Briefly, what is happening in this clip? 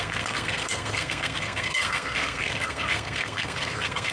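Silicone spatula stirring and turning chicken pieces through a thick curd and cashew masala in a heavy-bottomed pan, with irregular soft scrapes and knocks against the pan over a light sizzle of the gravy cooking.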